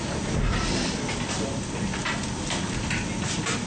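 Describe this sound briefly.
Small handling sounds at a whiteboard.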